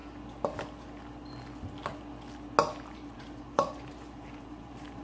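A metal fork clinking and scraping against a stainless steel mixing bowl while stirring a wet ground-chicken and eggplant mixture: about six sharp clinks, the loudest near the middle.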